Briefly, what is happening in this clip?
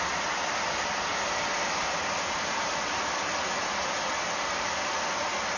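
Beer-fuelled steam rocket on a motorcycle firing: beer heated to about 250 degrees at 225 PSI flashes to steam and blasts out of the rear nozzle as a loud, steady hiss.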